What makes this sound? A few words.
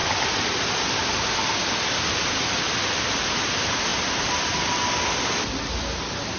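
waterfall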